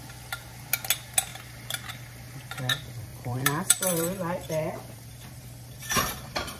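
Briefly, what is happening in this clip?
A spoon clinks irregularly against a glass measuring cup as a cornstarch slurry is mixed.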